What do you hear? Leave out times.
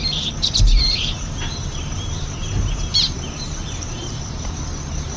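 A steady high-pitched insect trill with scattered short bird chirps.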